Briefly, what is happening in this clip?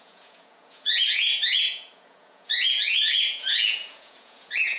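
Cockatiels calling.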